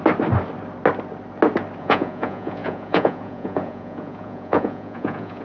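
Footsteps and light knocks on wood: about ten short, sharp taps at uneven intervals, over a faint low hum.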